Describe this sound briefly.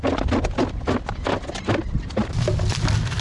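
Irregular clatter of plastic bottles and litter being picked up and dropped into a plastic barrel, mixed with footsteps crackling over dry sticks and leaves.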